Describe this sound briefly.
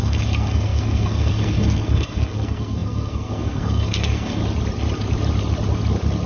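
A small boat's motor runs slowly and steadily, with water sloshing alongside.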